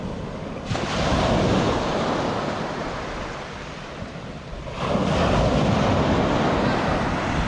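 Small sea waves breaking and washing up the beach, with a surge about half a second in and another about four and a half seconds in.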